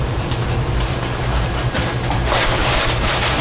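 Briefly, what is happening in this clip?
A puppy digging and pawing in granular cat litter inside a plastic litter box.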